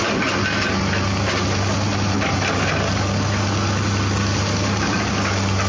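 Komatsu PC200 excavator's diesel engine running steadily close by, a constant low hum over a dense mechanical noise.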